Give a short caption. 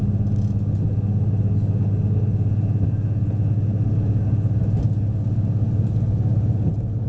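Running sound of a Taiwan Railways DR3000 Tze-Chiang diesel multiple unit heard from on board: the diesel engine drones steadily under the rumble of wheels on rail.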